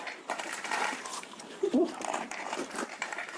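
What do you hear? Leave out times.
Crunching and munching of crisp snacks (Kurkure and potato chips) being eaten face-first straight off plates without hands, as many irregular crisp clicks.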